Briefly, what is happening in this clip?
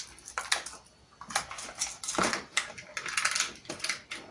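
Stack of engine main bearing shells being handled and sorted by hand, the thin metal shells clicking and clinking against one another in quick irregular bursts.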